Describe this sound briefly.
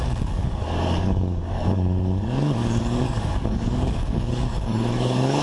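Semi-truck's diesel engine revving hard.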